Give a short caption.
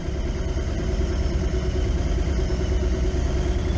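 Police motorcycle's engine running steadily under the rider as it cruises and slows, a continuous low rumble.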